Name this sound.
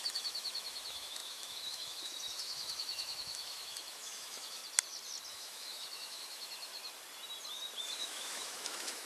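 wildlife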